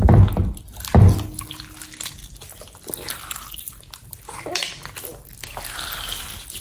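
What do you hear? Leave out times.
Soft slime being squeezed, stretched and kneaded by hand, making sticky crackles, clicks and wet squelches in irregular bursts.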